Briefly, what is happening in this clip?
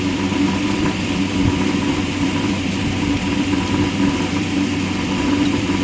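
Steady low electrical hum over a rumble, with faint light clicks and rubbing as chalky slate pencils are snapped and handled in a cup.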